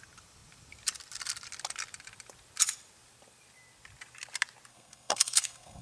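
Hi-Point C9 9mm pistol being handled to clear a failure to feed: a series of sharp metallic clicks and clacks from the slide and action. There are small groups of clicks about half a second in, one sharp clack near the middle, and the loudest cluster near the end.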